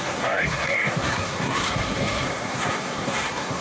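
Hoofbeats of a horse galloping on grass turf, a run of soft thuds, with a brief pitched call about half a second in.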